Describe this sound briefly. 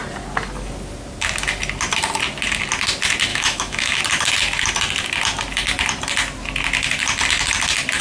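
Steady fast typing on a TGR Jane v2 CE mechanical keyboard fitted with lubed and filmed vintage Cherry MX Brown switches, an FR4 half plate and black PPS keycaps. A few single key clicks come first.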